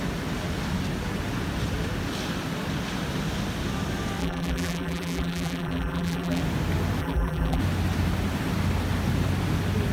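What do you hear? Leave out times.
Steady low rumble and wash of outdoor noise: wind on the microphone over idling emergency vehicles and traffic on a wet street, with no sudden events.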